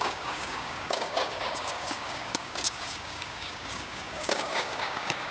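Tennis ball struck by rackets and bouncing on a hard court during a serve and rally: sharp knocks, the first about a third of half a second in, then several more spaced unevenly through the rest.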